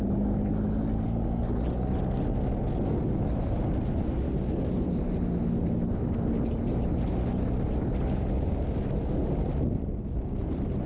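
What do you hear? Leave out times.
Yamaha sport motorcycle engine running at road speed under heavy wind noise on the microphone, its pitch rising and falling as the rider opens and closes the throttle and changes gear.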